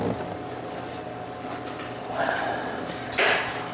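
An electrical connector being pushed back onto the EVAP vent solenoid by hand: faint handling scuffs, then a short plastic snap-and-scrape about three and a half seconds in as it seats, over a low steady hum.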